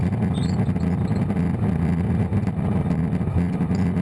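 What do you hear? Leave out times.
An off-road vehicle's engine running steadily as it drives along a rough dirt trail, a loud low drone mixed with rumble from the ground.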